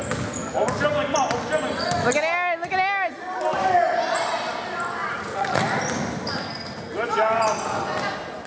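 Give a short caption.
A basketball dribbling on a hardwood gym floor, with players' and spectators' voices echoing through a large hall.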